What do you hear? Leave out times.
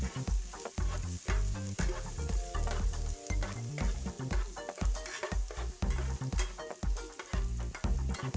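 Minced garlic and chilli sizzling in hot oil in a nonstick frying pan while a steel spatula stirs and scrapes them around in quick, repeated strokes.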